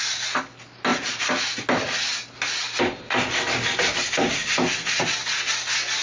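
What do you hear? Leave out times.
Hand scrubbing of a concrete foundation wall, rough scraping strokes in irregular runs with short pauses, cleaning the surface along a crack to prepare it for injection repair.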